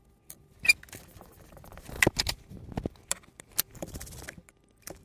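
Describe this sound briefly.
Small objects handled on a workbench: a run of sharp clicks, taps and rustles as a small metal buckle is rubbed clean in a tissue and a small glass jar is set down on the cutting mat.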